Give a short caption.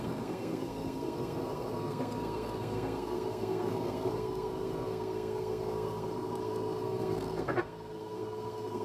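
Small 4-axis CNC router running a finishing pass with a 2 mm ball-nose tool on a soft white block turned by the rotary axis. The spindle and axis motors make a steady hum with several steady whining tones.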